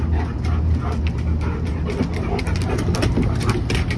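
Dogs panting as they move about, with sharp clicks of claws on the decking that come thicker in the second half.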